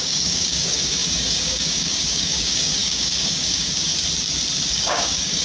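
Firewood burning in an asado brasero, the iron basket where logs burn down to embers: a steady hiss, with a short falling whistle about five seconds in.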